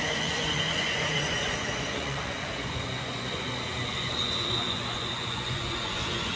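ScotRail Class 380 electric multiple unit running into the platform: a steady rumble of wheels on the rails with a thin high whine over it.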